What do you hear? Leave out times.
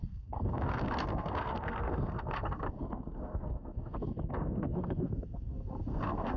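Wind buffeting the microphone on an exposed mountain ridge.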